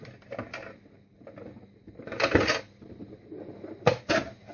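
Hard plastic housing of a hazard warning light being worked apart by hand: a click, a scraping rub of plastic on plastic about two and a half seconds in, then two sharp clicks a little after four seconds.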